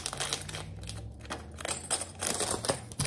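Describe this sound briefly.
Small packaging crinkling and rustling in the hands while a small item is unwrapped, with many quick little clicks.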